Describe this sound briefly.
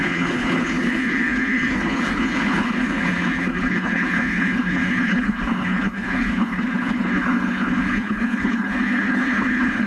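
Engine of a small racing vehicle running at a steady speed, heard onboard.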